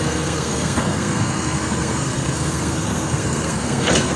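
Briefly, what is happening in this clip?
Steady engine hum of road-works machinery, broken by several sharp clanks and knocks.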